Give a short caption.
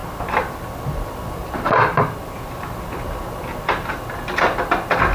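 Scattered clicks and knocks of hands handling the opened laser printer's rear parts and the tools on the bench.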